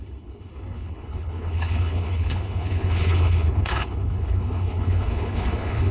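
A low steady rumble in the background, swelling through the middle, with three light clicks as new carbon brushes are pressed down into a starter motor's brush holder with fingers and a small screwdriver; the clearest click comes about three and a half seconds in.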